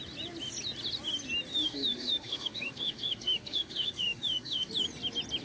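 Caged towa-towa (chestnut-bellied seed finch) singing in a bird race: a fast run of short, sweet chirping notes, several a second, going on without a break.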